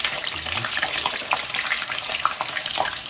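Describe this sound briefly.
Water running from a tap into a sink.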